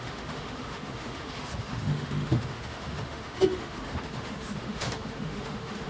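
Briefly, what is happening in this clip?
Vehicle engine idling in stop-and-go traffic, heard from inside the cabin: a steady low hum with a few brief louder bumps.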